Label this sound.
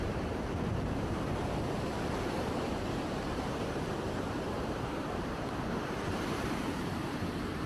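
ocean waves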